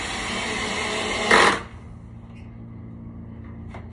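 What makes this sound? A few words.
power tool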